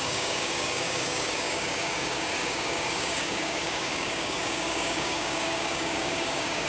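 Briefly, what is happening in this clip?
Sawmill band saw running and cutting lengthwise through a long, dry, hard timber: a steady, loud sawing noise over the machine's running.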